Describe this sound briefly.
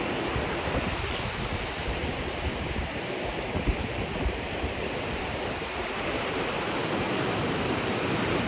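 Fast mountain river rushing over boulders in rapids, a steady, dense sound of whitewater.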